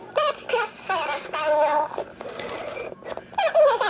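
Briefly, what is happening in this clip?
Mattel T-Bone pull-string talking dog's voice unit playing recorded phrases in a wavering, high toy voice, several short utterances with brief pauses between them.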